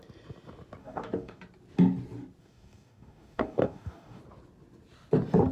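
Handling noise from a phone being moved about and bumped: a few short knocks and clunks, the loudest about one and a half seconds in, with faint rustling between.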